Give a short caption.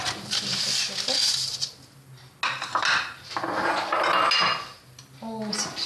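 Metal baking tray being set down and shifted on a stone countertop, with kitchen dishes knocking.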